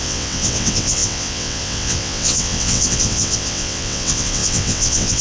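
Computer keyboard typing in quick bursts of keystrokes, with short pauses between the bursts.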